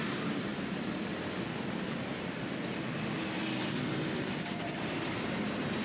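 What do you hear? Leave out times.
Steady street traffic noise, with a few short, sharp high-pitched sounds now and then.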